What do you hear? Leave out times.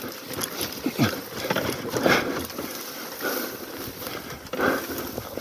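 Dirt bike rolling slowly down a steep rocky, grassy slope: irregular knocks and clunks as the tyres and suspension go over rocks, with grass brushing against the bike.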